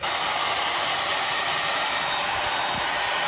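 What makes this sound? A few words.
hair dryer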